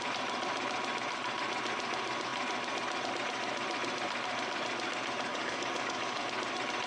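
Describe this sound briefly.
Metal lathe running steadily, its chuck spinning while the tool cuts the workpiece to clean it up, with a steady whine over the machine noise.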